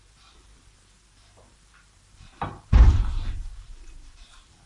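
A short knock, then a louder heavy thump a moment later that dies away over about a second, after a quiet stretch.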